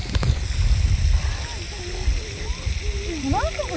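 Low, uneven rumble of wind on the microphone, strongest in the first second and a half, with a brief click near the start and faint distant voices toward the end.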